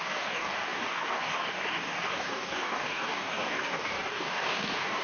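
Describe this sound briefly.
Water rushing and splashing steadily, with a few brief knocks over it.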